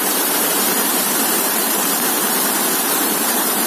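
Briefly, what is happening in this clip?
A river in flood, its muddy water rushing and churning in a steady, unbroken wash of noise.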